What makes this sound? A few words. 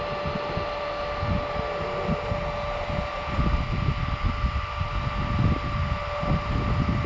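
wind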